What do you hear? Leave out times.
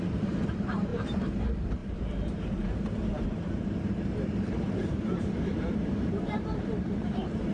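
Cabin noise of a Boeing 737-800 taxiing.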